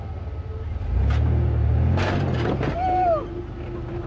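Engine of a lifted SUV crawling over rocks, its pitch and loudness rising about a second in as the driver gives it throttle, with a harsh scraping burst around two seconds in as the tyres and chassis work over the rock. A short rising-and-falling vocal call follows near the end.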